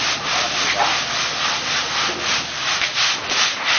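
A hanging wooden sieve tray shaken back and forth, about three scraping strokes a second, as sand and grains slide across the tray: hot sand being sifted out of freshly popped glutinous rice.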